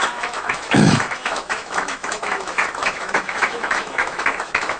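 A small audience applauding, many hands clapping in an irregular patter. About a second in there is one short, louder sound.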